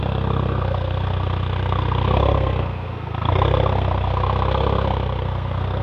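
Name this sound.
car exhaust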